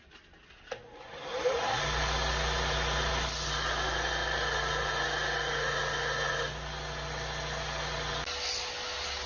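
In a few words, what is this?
sanding disc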